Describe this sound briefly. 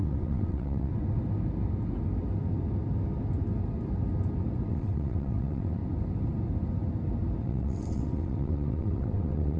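Airbus A320 cabin noise: a steady drone of the jet engines and airflow, with a low hum and faint tones that drift slightly in pitch. A few faint clicks.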